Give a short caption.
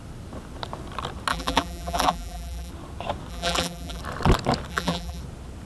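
Scattered clicks, taps and light rustles of a foam RC glider being handled by hand right at its onboard camera, including around its folding propeller. The clicks come irregularly.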